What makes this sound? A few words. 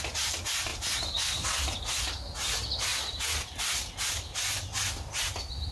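scrubbing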